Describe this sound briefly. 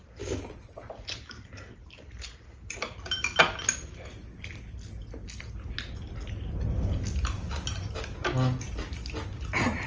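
Spoons and chopsticks clinking and scraping against ceramic bowls during a meal, with soft chewing: scattered short clinks.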